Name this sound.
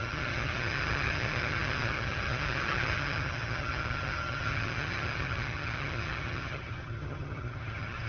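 motorcycle engine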